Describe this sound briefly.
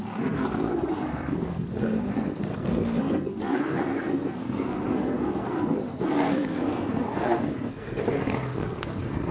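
A pride of lions growling continuously while fighting Cape buffalo.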